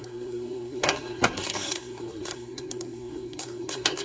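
Ratchet with a 12 mm socket tightening a bolt, its pawl clicking in short irregular runs, densest a little over a second in. A steady hum runs underneath.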